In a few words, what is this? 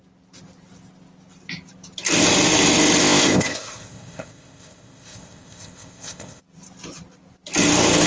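sewing machine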